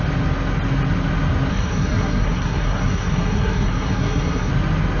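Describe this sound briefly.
Tractor engine running steadily, heard from inside the cab as a constant low drone, with a few sharp clicks and knocks over it.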